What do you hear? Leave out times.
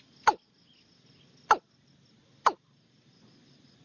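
Watercock calling.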